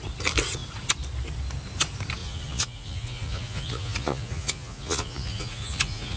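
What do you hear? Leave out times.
Close-up eating sounds: a man chewing grilled fish and pulling the flesh from its bones with his fingers, irregular clicks and crackles over a steady low rumble.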